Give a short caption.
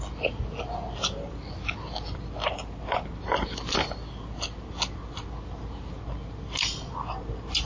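Close-miked chewing of food with the mouth closed.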